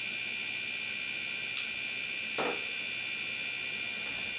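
A few small clicks of a metal ocean snap and jig lure being handled, and a duller knock about two and a half seconds in as the lure is set down on a wooden table, over a steady high whine. The sound cuts off near the end.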